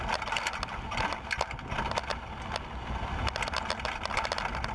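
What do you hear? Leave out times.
Mountain bike descending a loose dirt-and-gravel trail: a constant clatter and rattle of the bike and camera mount over stones, with tyre crunch and wind noise on the microphone.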